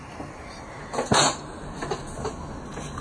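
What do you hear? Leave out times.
Mahjong tiles clicking and clacking against each other and on the table top as players draw, place and discard them. The knocks are irregular.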